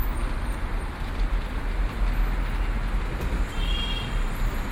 Fuxing Road, Shanghai - At intersection
Walking on the road, Pedestrians, Traffic Sound, Binaural recording, Zoom H6+ Soundman OKM II
26 November 2013, ~18:00